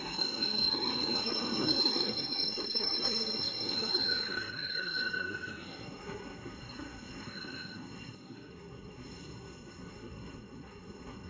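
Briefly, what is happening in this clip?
SEPTA Silverliner IV electric commuter train rounding a curve, its wheels squealing in several high, steady tones over the rumble of the cars.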